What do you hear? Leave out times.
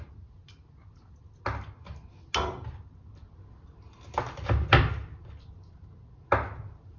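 Meat cleaver chopping raw chicken on a wooden cutting board: about a dozen sharp chops at uneven intervals, with softer handling sounds of the meat between them.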